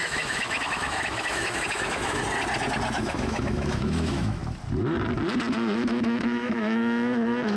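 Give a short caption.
Rally cars driven flat out on a stage: turbocharged four-cylinder engines revving hard, the pitch swinging up and down with throttle lifts and gear changes.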